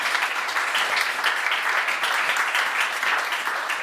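Small audience applauding: many hands clapping at once in a steady patter.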